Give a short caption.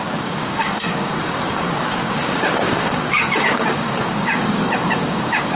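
Fire crackling in the fuel bed around a smoke-fired ceramic sculpture: scattered sharp pops and snaps over a faint steady hiss.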